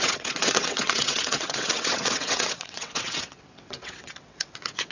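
Crinkling and rustling of an adhesive refill's wrapping as it is opened, then a few light, sharp clicks over the last two seconds as the refill is handled.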